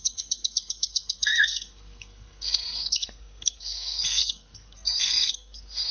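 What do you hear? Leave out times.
Cockatiel chicks giving rapid, pulsing, high-pitched begging calls while their parent feeds them beak to beak. The calls break off briefly a few times.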